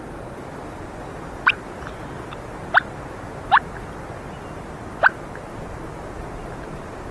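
Clucks on a mouth-blown turkey call: four short, sharp chirps, each a quick upward squeak, spaced irregularly a second or so apart.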